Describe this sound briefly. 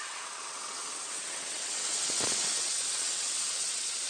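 Milling machine end mill cutting holes in a PVC part: a steady high spindle whine over a loud hiss from the nozzle blowing at the cutter, with repeated surges as the cutter bites.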